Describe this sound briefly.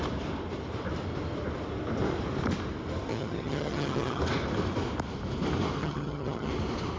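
New York 7 line subway car running at speed on elevated track, heard from inside the car: a steady rumble of wheels on rails with irregular clattering over rail joints.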